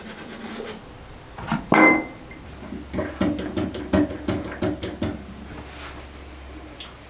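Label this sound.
water tap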